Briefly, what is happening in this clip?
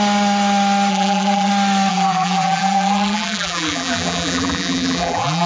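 Chainsaw cutting off the tops of wooden piles.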